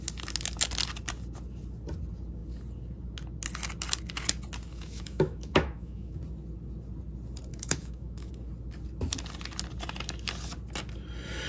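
Trading-card pack wrapper being handled and torn open: quiet, intermittent crinkling and rustling with a few sharper crackles.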